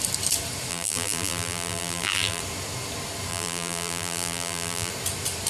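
Handling noise as a plastic pea-pod fidget keychain with a small metal clasp is set down on a sheet of paper: a few light clicks and taps in the first second or so, then one sharper click about two seconds in, followed by quiet room tone.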